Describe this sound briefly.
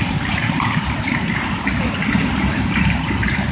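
Pork spare ribs deep-frying in a wok of hot oil, a steady sizzle with scattered sharp crackles, over the steady low rumble of a commercial gas wok burner, while the range's water tap runs into a pot.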